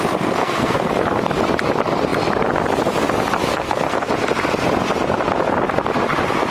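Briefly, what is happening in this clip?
Steady loud wind rush buffeting the microphone of a camera carried on a moving bicycle, with road noise mixed in.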